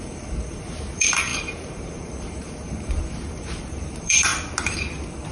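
A small metal spoon clinking against a glass jar of chopped chives: a sharp ringing tap a little over a second in, and another about four seconds in followed by a couple of lighter taps.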